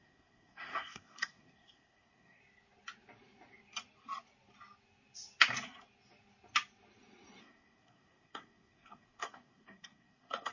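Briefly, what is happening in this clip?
Sony TC-K909ES cassette deck being operated.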